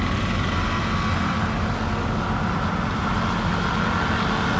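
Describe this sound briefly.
Steady low hum of a cruise ship's engines and machinery heard from on board, with an even hiss above it.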